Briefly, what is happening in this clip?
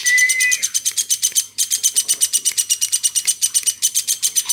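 Hand-raised woodpecker chick calling without pause: a high, fast-pulsing trill.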